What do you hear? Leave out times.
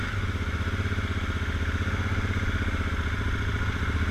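Adventure motorcycle engine under way on a sandy dirt track, its note rising and falling repeatedly as the throttle is worked.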